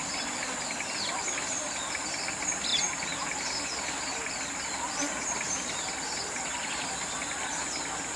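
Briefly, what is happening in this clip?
Forest ambience: a steady high insect buzz, with birds chirping in short falling notes a few times.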